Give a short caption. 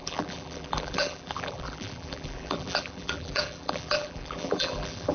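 Metal spoon stirring a thick mashed-potato mixture in a glass bowl, clinking against the glass many times at an irregular pace.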